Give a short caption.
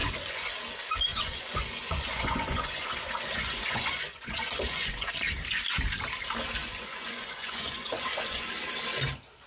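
Pull-out spray faucet running water onto a glass tank in a stainless-steel sink, water splashing as a hand scrubs inside the tank, with occasional sharp knocks.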